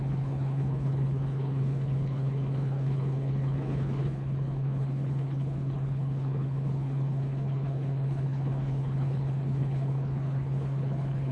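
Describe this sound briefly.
Robinson R44 Raven II helicopter's rotors and six-cylinder Lycoming engine running steadily while hover-taxiing, heard from inside the cabin: a constant deep hum with a steady rotor beat and no change in pitch.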